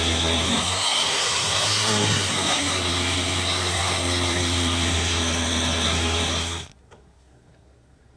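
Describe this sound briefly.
Corded power tool with a sanding disc running as it sands hardened fiberglass filler on a wooden door jamb.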